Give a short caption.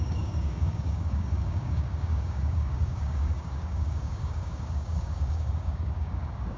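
A Stadler Citylink Class 399 tram-train pulling away along the track. Its low rumble fades slowly as it draws off.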